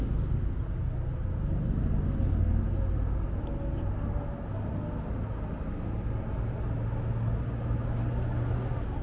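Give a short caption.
Street traffic ambience: a steady rumble of road vehicles.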